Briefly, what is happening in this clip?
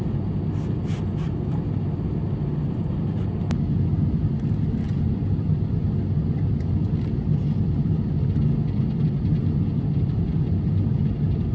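Steady low rumble inside the cabin of an Airbus A350-900 airliner: engine and airflow noise, heard from a window seat.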